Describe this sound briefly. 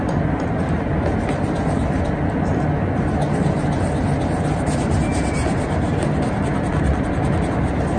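A cloth wrapped around the fingers rubbing back and forth over a suede shoe upper, a soft, steady scratchy brushing.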